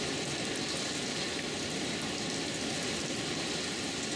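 Really hard rain falling steadily, an even hiss of countless drops with scattered faint ticks of nearby drops.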